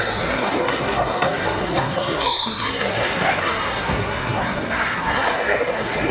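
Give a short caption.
Basketball bouncing on a hardwood gym floor, in repeated short thuds during live play, over background chatter and calls from players and spectators.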